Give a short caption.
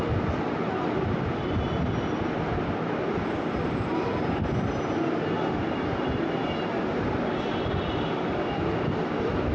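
Steady low rumbling background noise.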